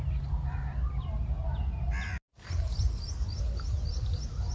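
Birds calling outdoors over a steady low wind rumble on the microphone. The sound drops out for a moment about halfway through, then a quick run of short high chirps repeats several times a second.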